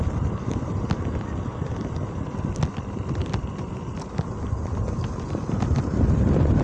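Small motorcycle's engine running while riding, with wind buffeting the microphone. The low rumble grows louder about a second before the end, and sharp ticks sound here and there.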